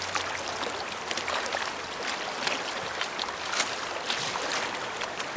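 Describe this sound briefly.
Shallow river running fast over a cobble riffle: a steady wash of water with many small splashes and gurgles.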